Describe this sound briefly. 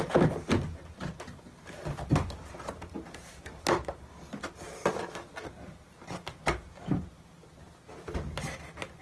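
Irregular knocks, taps and rubbing from an 8-inch mid-bass speaker being handled and test-fitted into a car door's speaker opening.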